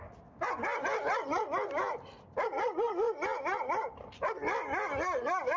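German Shepherd giving rapid, high-pitched yipping and whining cries, each rising and falling in pitch, in three long runs with brief pauses between them.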